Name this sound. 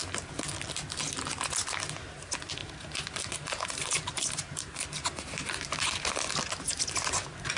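plastic wrapper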